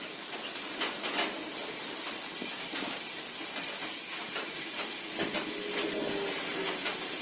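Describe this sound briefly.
Water from a garden hose spraying and splashing into the partly filled water tray of a CNC plasma table, filling it, with many small splashes and drips throughout.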